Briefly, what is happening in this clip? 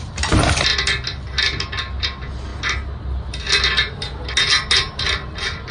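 Ratcheting wrench clicking in quick runs as a caster's mounting nut is tightened onto a steel dolly frame, with a few louder knocks of metal parts.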